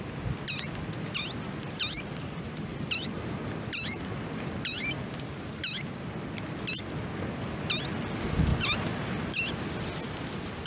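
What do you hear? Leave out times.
Mink kits squeaking inside their den.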